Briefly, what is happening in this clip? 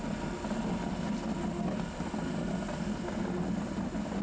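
BR Class 86 electric locomotive moving slowly while shunting coaches: a steady hiss and hum, with a faint steady whine above it.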